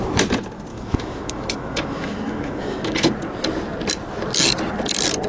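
Clicks and knocks as the Starlink flat dish is set onto its metal mount, then short runs of a socket ratchet wrench tightening the mounting bolts.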